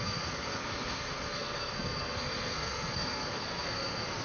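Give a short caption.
Ford F750 bucket truck engine running steadily, driving the Versalift VN50I boom hydraulics while the boom is raised and swung.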